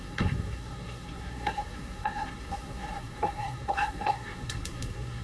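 Utensils and a frying pan clinking and tapping against a ceramic plate while pasta is served: a series of sharp, irregular clinks, several leaving a short ringing tone.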